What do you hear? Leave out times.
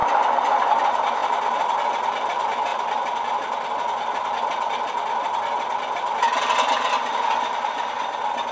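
Class 33 diesel engine sound from a model locomotive's DCC sound decoder, played through a 27mm bass-enhanced speaker. The engine ticks over steadily.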